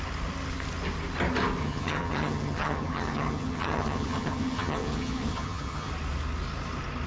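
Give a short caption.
Caterpillar tracked excavator's diesel engine running steadily.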